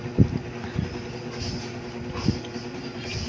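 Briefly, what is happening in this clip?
Close eating sounds at a plate of fried tilapia and rice: scattered knocks and clicks of a spoon and fingers on the plate, over a steady low hum.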